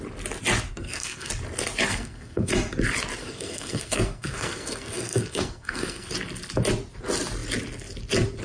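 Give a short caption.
Hands kneading and pressing glossy slime mixed with beads and glitter, making irregular wet clicks, squelches and crackling pops as air pockets burst.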